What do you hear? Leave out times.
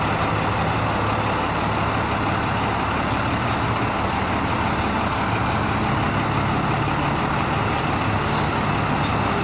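Ford F800 bucket truck's Cummins 5.9-litre diesel engine running steadily, driving the hydraulics that raise and extend the Versalift aerial boom. A few light ticks are heard over the drone.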